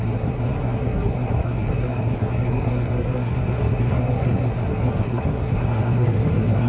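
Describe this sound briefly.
Combine harvester running while cutting wheat, heard from inside the cab: a steady, loud drone of engine and threshing machinery with a strong low hum.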